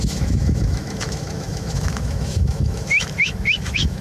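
Wind rumbling on the phone's microphone, with footsteps on dry dirt and brush. Near the end, a bird gives four short, quick rising chirps.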